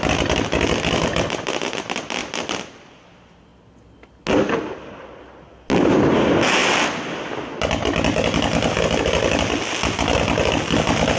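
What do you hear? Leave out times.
Hot Shot 'Custer's Last Stand' 177-shot fireworks cake firing rapid-fire volleys of shots.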